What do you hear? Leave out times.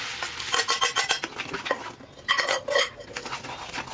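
Metal spoon stirring cooked chana dal into a hot tadka in a kadhai.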